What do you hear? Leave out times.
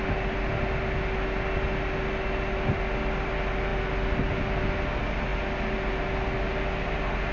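Ship's machinery running with a steady, unchanging drone and a constant hum.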